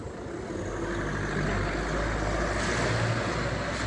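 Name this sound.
wind noise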